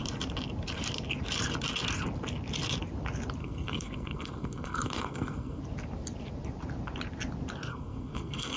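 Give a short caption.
A cat eating dry kibble.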